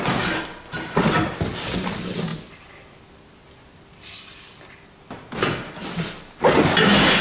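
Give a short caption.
Cardboard box rustling and scraping as knobbly bike tyres and wheels are rummaged and pulled about inside it, in two spells of handling with a pause between.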